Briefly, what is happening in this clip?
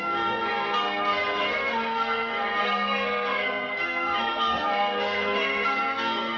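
Church bells rung in changes: a steady, unbroken peal of overlapping bell strokes.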